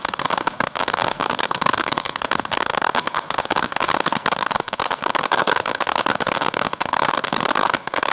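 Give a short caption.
Ground fountain firework hissing and crackling in a dense, unbroken stream of small pops as it sprays sparks.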